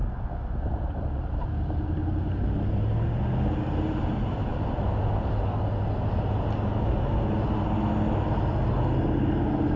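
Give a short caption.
Motor traffic on a busy road heard from a moving bicycle, a steady low rush of passing vehicles.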